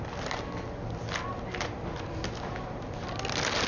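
Thin plastic shopping bag rustling and crinkling as a cat pushes into it: a few short crinkles, then a longer, louder rustle near the end.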